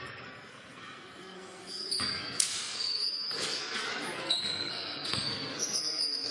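A basketball bouncing on a gym court, with a run of short, high squeaks from players' shoes on the floor as play moves up the court.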